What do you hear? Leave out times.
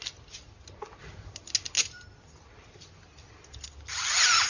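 Patio umbrella's plastic hub and aluminium ribs being handled and fitted together: scattered light clicks and knocks.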